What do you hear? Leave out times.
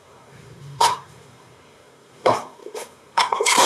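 Small metal parts and tools clinking and knocking as they are handled and set down.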